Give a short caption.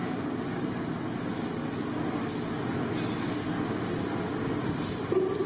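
A steady low rumble of unseen machinery, with hands rustling and pressing chicken pieces into panko breadcrumbs on a plastic sheet.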